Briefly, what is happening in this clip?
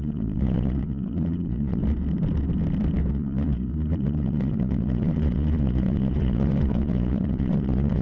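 Wind rumbling on an onboard camera's microphone during a fast mountain-bike descent, with the tyres crunching and rattling over loose rock and gravel.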